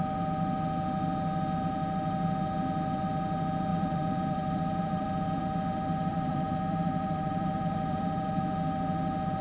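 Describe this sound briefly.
Steady engine hum with several level whining tones and no changes, typical of a helicopter's turbine heard from on board; the excavator and falling debris are not heard.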